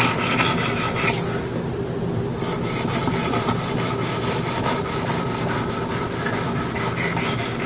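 Wicked Edge 1000-grit stones rubbing along the edge of a Kershaw Skyline's 14C28N steel blade in steady strokes: a quiet, even rasp with a short break about a second in.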